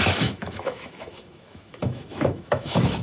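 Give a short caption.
Craft supplies being handled and put aside on a work table: a series of light taps and knocks.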